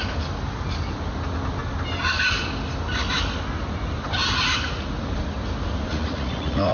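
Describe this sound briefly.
A few short bird calls over a low steady outdoor hum.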